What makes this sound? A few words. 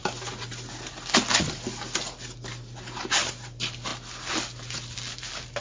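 cardboard box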